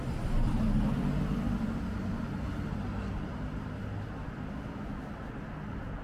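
City street traffic: a motor vehicle passes close by, loudest about half a second in, then fades into the steady low hum of traffic.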